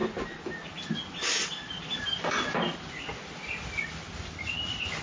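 Light handling noises of work on an engine: a short rustling hiss, then two sharp clicks close together about two and a half seconds in. Small birds chirp faintly throughout.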